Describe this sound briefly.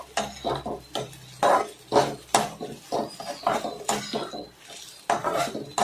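A metal spatula scrapes and knocks against the pan while stir-frying sliced bitter gourd and onions.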